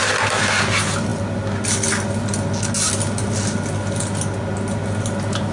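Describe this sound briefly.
Small clinks and rustles of kitchen items and dry spaghetti being handled, over a steady low hum.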